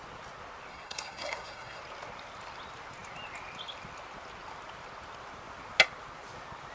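Hot tea being poured from a small metal pot into a plastic bottle, over a steady background rush of water. A single sharp click about five and a half seconds in is the loudest sound.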